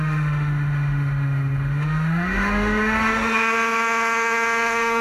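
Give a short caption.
A 50cc two-stroke racing scooter engine at full throttle.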